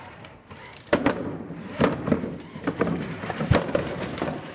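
Competition robot driving over loose, angled plywood slabs: a string of sharp wooden knocks and clatters as the boards shift and drop under the wheels, the loudest near the end.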